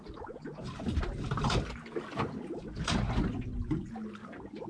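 Scattered knocks, clicks and rustling of gear being handled on a small fishing boat, with two sharper knocks about one and a half and three seconds in.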